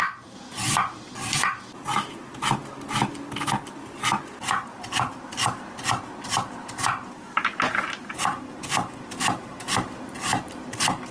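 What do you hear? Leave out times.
Kitchen knife chopping peeled potatoes on a wooden cutting board.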